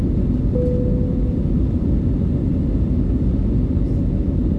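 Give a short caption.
Steady low rumble of an Airbus A320neo's engines and rushing air, heard inside the cabin during the climb after takeoff.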